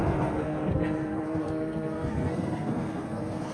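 Steady road and wind noise of a moving car, heard from inside the cabin, with a faint steady hum held from just after the start to near the end.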